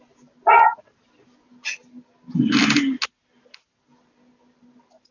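A dog barking in short calls: one brief bark about half a second in and a longer one about two and a half seconds in.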